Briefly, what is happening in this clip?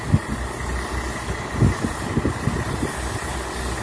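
An engine idling with a steady, evenly pulsing low throb.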